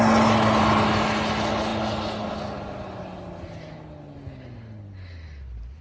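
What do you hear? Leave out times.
Audi car driving hard through deep snow past the camera.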